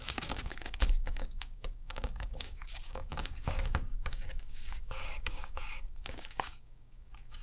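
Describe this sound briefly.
A sheet of grid paper being folded by hand on a cutting mat: irregular rustling and sliding of the paper, with short sharp crinkles as the folds are pressed flat.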